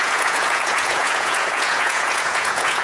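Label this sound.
audience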